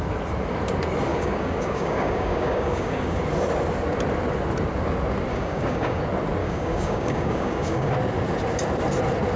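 Running noise of a JR E233-series electric commuter train heard from inside, behind the driver's cab: a steady rumble of wheels on the track, with a few sharp rail clicks near the end.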